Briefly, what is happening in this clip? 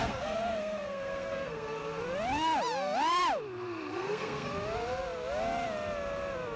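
FPV quadcopter's electric motors whining.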